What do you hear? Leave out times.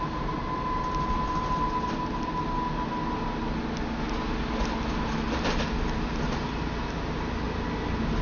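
Dennis Trident 2 double-decker bus under way, heard from the upper deck: a steady engine and road rumble with scattered rattles and clicks from the body and fittings.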